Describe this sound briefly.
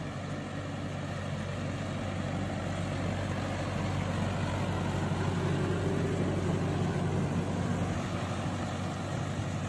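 Mahindra Sarpanch tractor's diesel engine running steadily under load as it drags a rotavator through flooded paddy mud.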